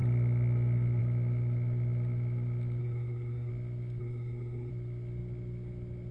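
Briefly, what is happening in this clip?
Steady electric hum of the aquarium's water pump motor, heard underwater through the submerged camera, swelling and fading as the camera moves closer to and away from it.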